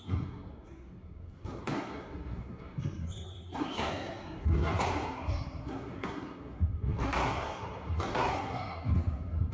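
Squash ball struck by rackets and cracking off the court walls in a rally, starting about one and a half seconds in with a shot roughly every second, each echoing in the court. Short high squeaks of court shoes on the wooden floor are heard between the shots.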